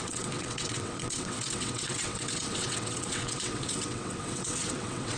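Small clear plastic bag crinkling and rustling in the fingers as a gripper fitting is taken out, with faint, irregular light crackles and clicks.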